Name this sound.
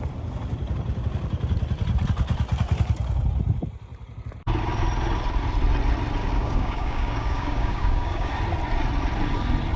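motorcycle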